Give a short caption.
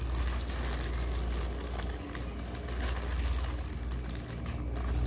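Baking paper crinkling and rustling under the hands as a sponge cake roll is rolled up and wrapped in it, over a steady low rumble.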